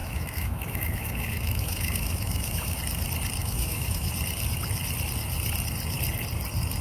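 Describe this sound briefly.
Steady outdoor ambience by a canal: a constant low rumble, like wind on the microphone, with a high, even buzzing drone above it.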